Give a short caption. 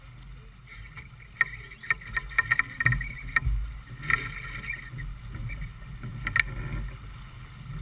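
Wind buffeting the microphone and water rushing along the hull of a J/24 sailing keelboat under way in choppy water.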